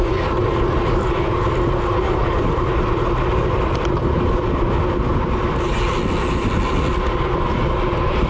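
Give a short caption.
Steady wind rush and riding noise on a GoPro mounted on a racing bicycle at speed, with brief stretches of brighter hiss.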